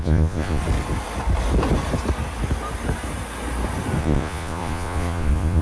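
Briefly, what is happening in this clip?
Road and wind noise inside a moving van's cabin: a steady low rumble of tyres and engine with a hiss of air over it as the van drives along.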